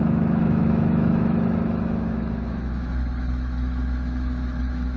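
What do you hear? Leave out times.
A Spitfire's V12 piston engine running loudly and steadily, heard from inside the cockpit.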